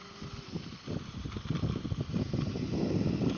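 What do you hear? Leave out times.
Plarail Rapit toy train's small battery motor and wheels running on plastic track.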